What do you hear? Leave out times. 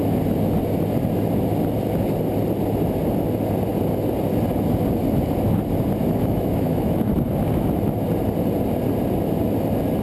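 A center-console bay boat's motor running at an even, steady speed while the boat is underway, with a constant rush of water and hull noise.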